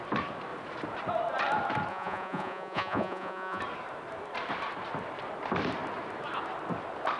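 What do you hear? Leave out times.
Badminton rally.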